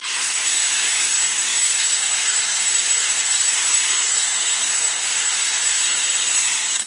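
Cordless drill spinning an abrasive flap wheel inside the bore of a turned lampshade part, sanding it out to relieve a too-tight fit. A steady high motor whine rides over the sanding hiss; it starts just after the beginning and cuts off shortly before the end.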